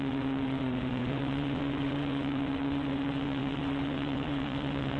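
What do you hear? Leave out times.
Brushless electric motor of an RC Cub model plane, heard through its onboard FPV camera: a whine that rises in pitch as it throttles up from the grass for takeoff.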